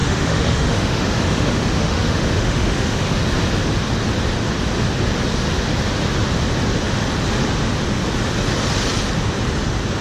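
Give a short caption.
Heavy ocean surf breaking over shoreline rocks.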